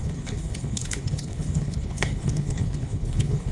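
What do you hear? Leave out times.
Wood campfire crackling: many irregular crackles and pops over a steady low rumble.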